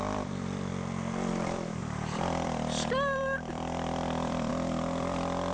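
Honda Grom's small single-cylinder four-stroke engine running steadily under throttle while riding on gravel, with a brief dip in the engine note about one and a half seconds in.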